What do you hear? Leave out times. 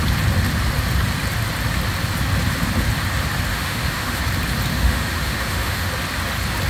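Heavy rain falling steadily.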